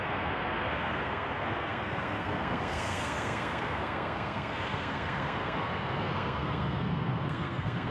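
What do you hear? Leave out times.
F-15 jet engines at high power as the fighter accelerates down the runway on its takeoff roll.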